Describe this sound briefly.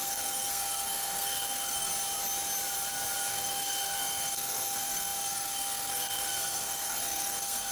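CNC Shark router spindle running with a steady high whine while its bit carves into a wood panel, with a thinner tone that wavers up and down as the machine moves the bit.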